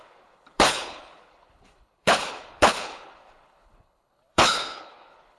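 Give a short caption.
Handgun shots fired during a practical pistol stage.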